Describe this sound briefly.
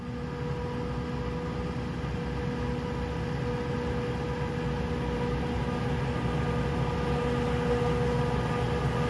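Farm machinery engine running at a steady speed, a constant droning hum.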